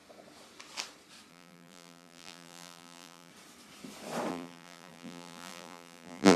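Soft rustling and handling noises from dressing a baby: a light click early, a soft rustle about two thirds in, and a sharp knock near the end, which is the loudest sound.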